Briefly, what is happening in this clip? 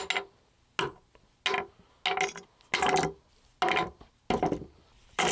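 Metal camping tools (a hatchet, knives, a flashlight, carabiners) being set down one after another on a table.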